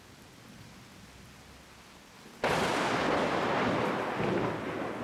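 Rain falling with a low rumble, then, about two and a half seconds in, a sudden loud thunderclap that rolls on and slowly fades.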